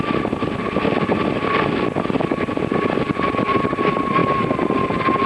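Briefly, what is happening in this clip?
Steady rush of wind and tyre noise from a bicycle riding along a paved road, with a thin high whine running through it that wavers slightly in pitch.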